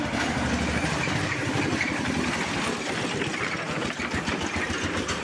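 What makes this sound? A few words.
tractor engine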